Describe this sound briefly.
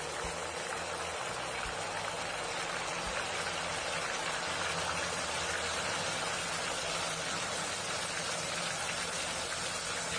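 Ghevar batter frying in a pot of hot ghee.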